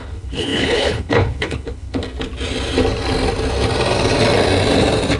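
Utility knife blade scoring the paper face of a sheet of drywall along a metal straight edge: a scratchy rasp that becomes steady in the second half, after some softer rubbing and a light tap.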